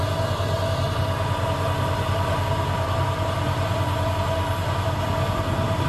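Tractor diesel engine running steadily under load as it pulls a four-row maize planter, a low drone with a continuous fast mechanical rattle over it.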